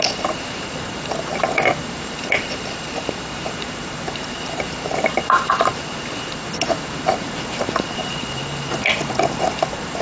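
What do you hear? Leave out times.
Dwarf hamster scrabbling and gnawing on small wooden logs: scattered soft clicks and scratches of claws and teeth, with a handful of louder clusters spread through.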